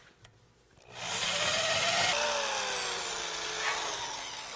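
Heavy corded drill starting up about a second in and boring a half-inch twist bit through a heavy-gauge steel bumper. Its motor whine slowly drops in pitch toward the end.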